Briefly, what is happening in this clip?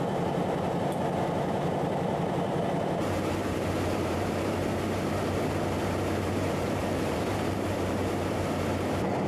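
EMD SW1500 switcher locomotive's diesel engine idling steadily, with an even, rapid pulse.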